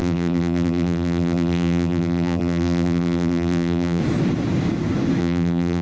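Steady cabin noise of a Boeing 767 in flight, heard from a window seat inside the cabin: a constant low rumble of the jet engines and airflow over the fuselage.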